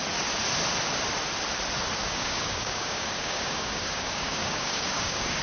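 Sea surf washing onto a sandy beach as a steady rush, with wind buffeting the microphone.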